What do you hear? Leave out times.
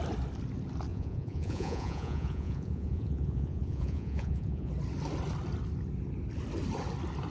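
Small waves washing over a pebble shore, with a steady low hum underneath and short crackles from the stones.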